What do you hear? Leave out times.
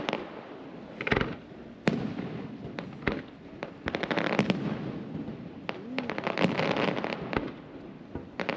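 Fireworks display: aerial shells bursting in a rapid, continuous run of sharp bangs.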